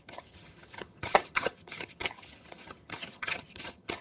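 A tarot deck being shuffled by hand: a run of quick, uneven papery rustles and flicks as the two halves of the deck are worked together.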